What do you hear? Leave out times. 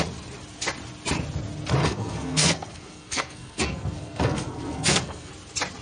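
Automated hot-forging line with walking-beam transfer running.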